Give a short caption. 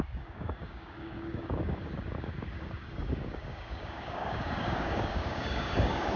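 Jet noise from a Boeing 737 MAX 8 airliner's CFM LEAP-1B turbofans as it passes on final approach and lands.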